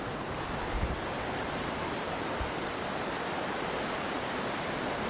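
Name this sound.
stream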